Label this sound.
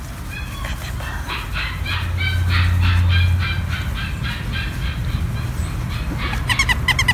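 bird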